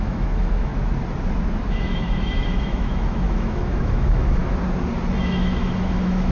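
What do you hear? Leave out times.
Loud, steady traffic noise inside a road tunnel, heard from within a car's cabin: road and engine rumble.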